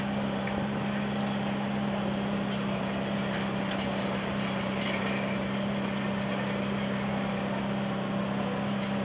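Steady low drone and road noise of a motor vehicle heard from inside while it drives, with an even hum that does not change in pitch.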